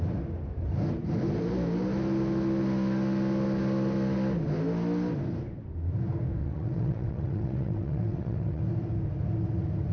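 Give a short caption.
Supercharged drag-racing engine of a Chevy 3100 pickup, heard from inside the cab.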